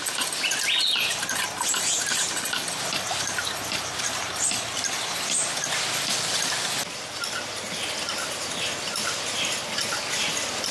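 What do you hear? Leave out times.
Birds chirping and calling over a background of running water, with scattered short taps.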